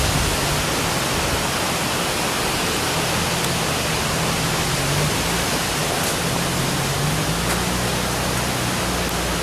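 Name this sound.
ambient noise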